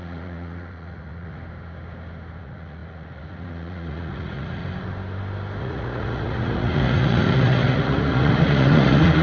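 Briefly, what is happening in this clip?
Suzuki Hayabusa's inline-four engine running at highway speed, with wind noise.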